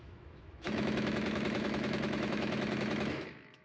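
MAT-49 open-bolt submachine gun firing 9mm on full auto. It fires one continuous burst of about two and a half seconds, starting about a second in, and the gun runs cleanly after its earlier jam.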